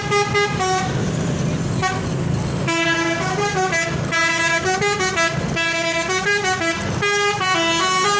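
Telolet multi-tone bus horn sounding over traffic noise: a held chord, then after a break of about two seconds of engine and road rumble, a tune of short notes stepping up and down.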